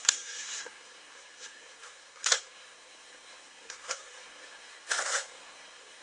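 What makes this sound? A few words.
coin handling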